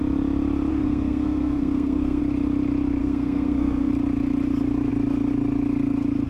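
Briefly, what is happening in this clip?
Single-cylinder four-stroke trail bike engine pulling at steady revs while climbing a rocky track.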